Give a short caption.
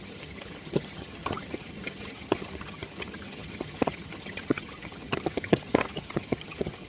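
Steady rain, with many irregular drops striking a surface close by.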